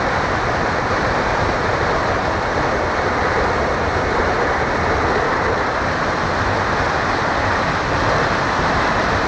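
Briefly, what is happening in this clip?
Steady rush of wind over the microphone of a keychain camera riding on a flying RC plane, with the plane's motor and propeller running underneath.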